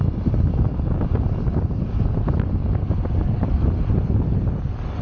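Heavy wind buffeting on the microphone while riding a motorcycle, with the bike's engine and road noise underneath as a steady low rumble.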